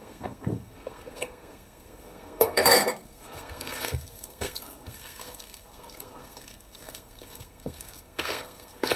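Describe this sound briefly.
Wooden spoon stirring a thick, heavy fruit cake batter in a plastic mixing bowl: irregular knocks and scrapes of the spoon against the bowl.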